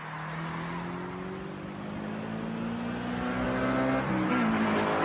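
Car engine accelerating hard as it approaches, its pitch climbing steadily and getting louder, with a brief break in the climb about four and a half seconds in.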